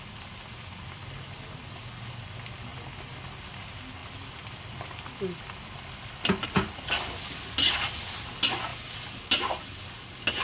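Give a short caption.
Food sizzling steadily in a stainless steel wok.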